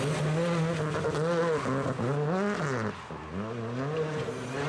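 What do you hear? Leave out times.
Citroën C3 Rally2's 1.6-litre turbocharged four-cylinder at full effort, its note climbing and falling over and over through rapid gear changes.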